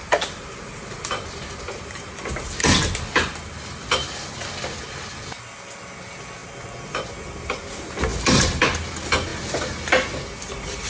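Chandler & Price platen letterpress being hand-fed. It gives two heavy clunks about five and a half seconds apart as the platen closes for impression. Lighter clicks and knocks from the mechanism and the card stock fall between them.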